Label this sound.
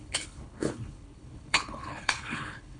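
chewing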